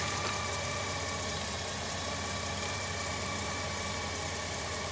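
A Jeep Liberty's 3.7-litre V6 idling steadily with a freshly replaced PCV valve, with a faint steady whine above the engine note.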